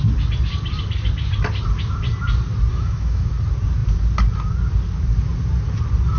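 Four sharp clinks of glass beer bottles set down into stainless steel bowls, two to three seconds apart; the last rings briefly. Birds chirp in the background over a steady low rumble.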